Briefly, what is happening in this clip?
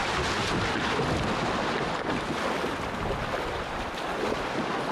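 Rushing whitewater around a canoe running a rapid, a steady loud wash, with wind buffeting the microphone.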